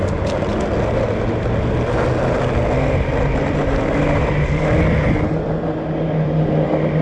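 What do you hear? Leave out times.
Steady road traffic: car engines and tyre noise.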